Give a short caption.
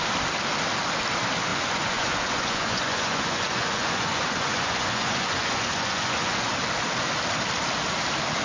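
Rocky river rushing through shallow rapids over boulders: a steady, unbroken rush of water.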